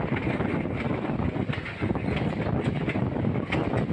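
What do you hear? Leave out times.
Passenger train coaches rolling along the track: a steady rumble with the clickety-clack of wheels over the rail joints, heard from the side of a moving coach.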